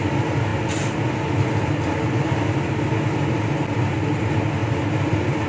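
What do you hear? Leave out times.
Steady fan noise from a laminar-flow clean bench's blower, an even rushing hum that does not change. A few faint clicks of small tools come through it.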